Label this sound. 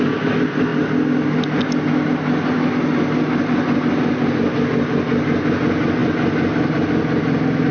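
motorcycle engine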